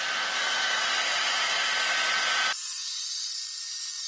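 A hand-held hair dryer blows steadily with a whine. About two-thirds of the way in, the sound changes abruptly: it loses its low part and becomes a thinner, high hiss.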